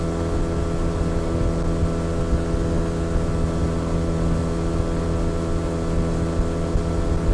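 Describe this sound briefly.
A 9.9 hp outboard motor running steadily at constant revs, heard from aboard the boat it is driving along, with a steady hiss of water and air rushing past above it.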